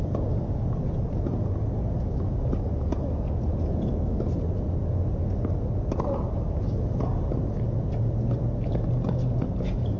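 A loud, steady low rumble with faint sharp knocks of a tennis ball being struck back and forth in a rally.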